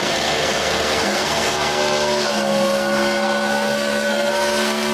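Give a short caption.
Drag cars' engines held at high revs during burnouts, with the rear tyres spinning in smoke.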